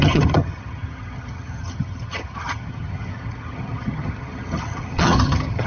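Rear liftgate of a 2017 Chevrolet Sonic hatchback being shut: one loud slam about five seconds in, after a few seconds of faint handling noise.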